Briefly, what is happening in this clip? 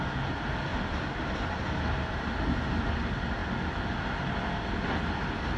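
Electric passenger train running along open track.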